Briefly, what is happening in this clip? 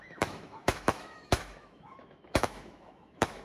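Ground-launched firework cake firing a rapid run of shots.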